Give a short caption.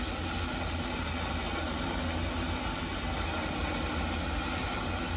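Large hexacopter drone with a DJI E2000 propulsion system (six motors and propellers) hovering overhead: a steady whirring hum with a strong low rumble beneath it.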